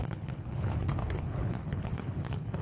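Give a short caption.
Fireworks display.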